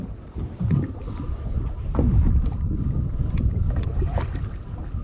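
Wind buffeting the microphone on a boat at sea, gusting unevenly, with scattered light clicks and knocks, the sharpest a little over one and a half seconds in.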